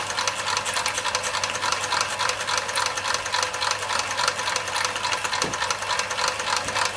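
Vintage Doll 365 toy steam engine running fast on live steam with the steam turned up: its twin cylinders and valve gear keep up a rapid, even chuffing clatter as the flywheel spins.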